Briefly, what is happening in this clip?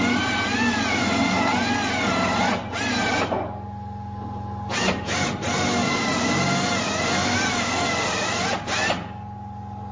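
Hand-held air drill drilling out spot welds in a car body panel, its whine wavering in pitch under load and running in several bursts with short stops between.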